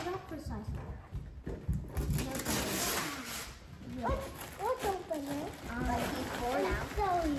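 Wrapping paper being torn and rustled off a gift box, loudest about two to three and a half seconds in, followed by indistinct voices.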